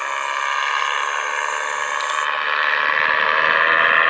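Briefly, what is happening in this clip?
Paramotor engine and propeller droning in flight, growing steadily louder as it comes closer overhead.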